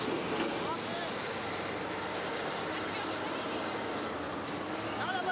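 Heavy earthmoving machinery running: the diesel engines of a dump truck and a Caterpillar loader make a dense, steady noise. Men's voices call out over it near the start and again near the end.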